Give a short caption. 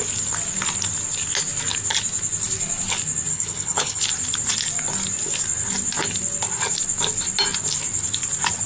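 A spoon stirring thick gram-flour batter in a glass bowl.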